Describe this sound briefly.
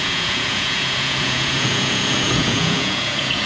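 Power drill running steadily under load, boring into wood, with a steady high whine over a wavering lower motor hum.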